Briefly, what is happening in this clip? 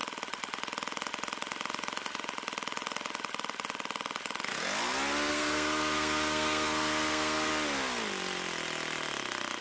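YS F-120 four-stroke glow engine swinging a 15x8 propeller, idling steadily at about 2,500 rpm.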